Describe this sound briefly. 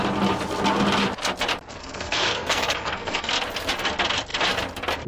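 Steel anchor chain rattling and clattering quickly as it runs out over the side of a narrowboat, link after link.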